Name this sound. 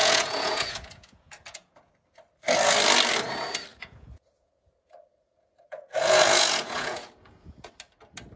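impact driver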